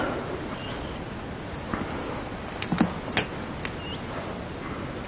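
Light clicks, rattles and knocks of gear being handled at a car boot beside a wire dog crate, with one duller thud about three seconds in and a brief high squeak a little after.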